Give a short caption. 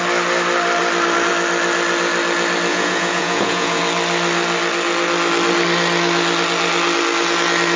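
Handheld stick blender running steadily in a plastic bowl, a constant motor hum as it blends lye solution into cold-process soap oils and the batter thickens.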